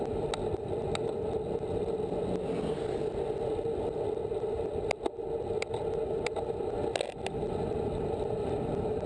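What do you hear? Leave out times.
Steady rush of wind on the microphone and tyre noise from a road bike riding along paved road.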